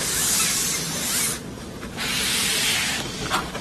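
Two soft sliding rubs, each about a second long, as a hand and sweater sleeve brush across a wooden tabletop to reach a calculator box.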